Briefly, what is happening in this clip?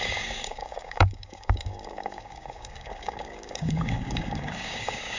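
Scuba diver breathing through a regulator underwater.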